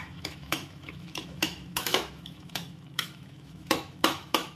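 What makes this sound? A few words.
spatula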